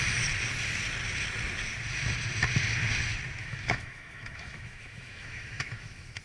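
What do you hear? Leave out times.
Snowboard sliding and turning through powder snow, a steady hiss of the board on snow mixed with wind buffeting the camera microphone.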